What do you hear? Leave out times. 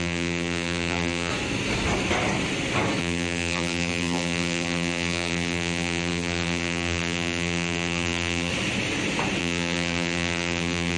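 Kobelco hydraulic excavator running, its bucket scraping sticky soil out of a raised steel dump truck bed.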